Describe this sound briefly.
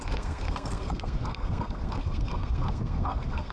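A dog running hard with an action camera strapped to its back: rapid paw footfalls, knocks and rattles from the harness mount, and a low wind rumble.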